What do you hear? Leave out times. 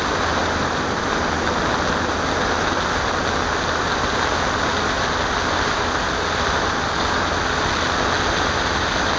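Steady rush of air over a model airplane's onboard camera in flight, with a faint steady hum of its motor and propeller beneath it.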